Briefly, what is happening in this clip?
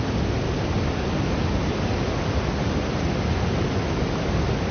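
Whitewater of a monsoon-swollen mountain river rushing over boulder cascades: a loud, steady, unbroken noise.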